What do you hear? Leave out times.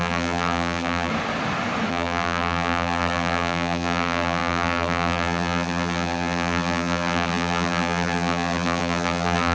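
Steady wash of surf noise from waves breaking on the shore, starting abruptly after a moment of silence.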